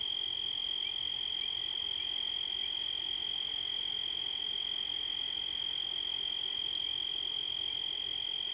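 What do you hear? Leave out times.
Night chorus of frogs and insects at a watering hole, merging into one steady, unbroken high-pitched tone. Short chirps come and go over it.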